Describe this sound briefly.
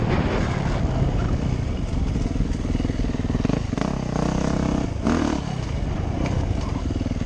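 Yamaha YZ450F dirt bike's 450 cc four-stroke single-cylinder engine being ridden hard, revving up and falling off over and over as the throttle is opened and closed through the turns and rises.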